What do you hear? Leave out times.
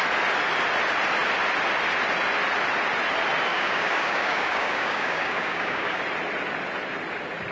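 Large stadium crowd cheering and applauding at the finish of a sprint race.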